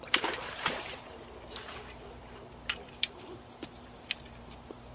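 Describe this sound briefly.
Water splashing as a channel catfish is scooped into a landing net.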